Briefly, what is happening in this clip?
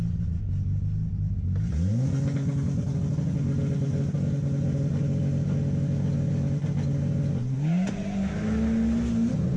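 Turbocharged Volkswagen Gol drag car's engine, heard from inside the cabin, making a full quarter-mile-style drag pass.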